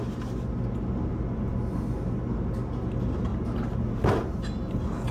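A plastic gallon milk jug knocking once, sharply, against the countertop about four seconds in, over a steady low hum.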